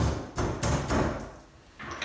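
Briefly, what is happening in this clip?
Repeated clicks and light metal knocks from hand tools working the bolts on a tubular metal wheelbarrow frame, in three spells with short pauses.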